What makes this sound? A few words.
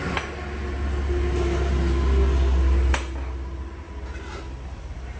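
dishes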